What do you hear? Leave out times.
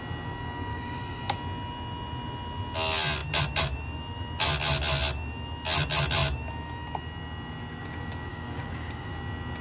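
Chicago Electric electric chainsaw chain sharpener running with a steady motor whine, its grinding wheel lowered onto the chain teeth again and again in short loud grinds. They come in three clusters.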